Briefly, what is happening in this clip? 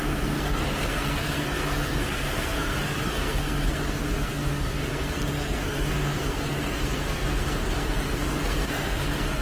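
A boat's engine running at a steady pace with a low, even hum, under the rush of water and wind.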